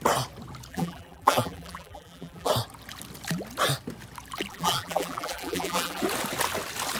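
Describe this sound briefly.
A bull terrier dog-paddling through lake water.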